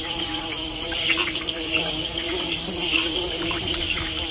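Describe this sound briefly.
Rainforest insect chorus.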